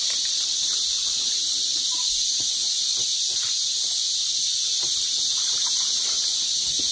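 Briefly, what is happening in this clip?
Amazon rainforest insect chorus: a steady, dense high-pitched drone.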